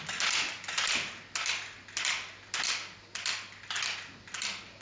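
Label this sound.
slat bundles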